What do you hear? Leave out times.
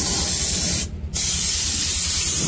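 Spray gun spraying rubberised underbody anti-rust coating: long stretches of loud hiss, broken by about eight short pauses, with a steady low hum underneath.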